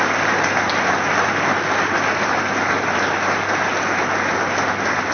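Large audience applauding, a steady dense clapping that holds evenly throughout.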